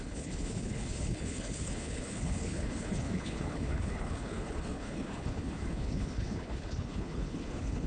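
Passenger carriages of a steam-hauled train rolling past close by: a steady low rumble of wheels on the rails.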